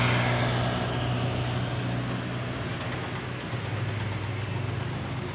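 An engine running steadily with a low hum that slowly fades, dropping slightly in pitch about three and a half seconds in.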